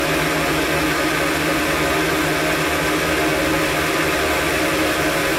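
Harsh noise wall: a loud, unchanging wall of dense distorted noise with steady droning tones buried in it.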